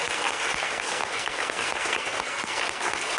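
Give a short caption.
Audience applauding in a lecture hall.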